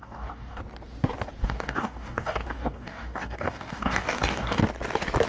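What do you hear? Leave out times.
Trading card packs and their box being handled and opened: tearing and crinkling of wrappers and cards sliding and rubbing.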